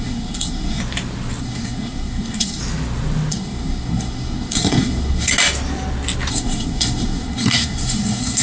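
Tableware clinking as food is picked by hand from steel bowls and a glass plate: a few sharp clinks, the loudest about five and a half seconds in, with lighter ticks between, over a low steady hum.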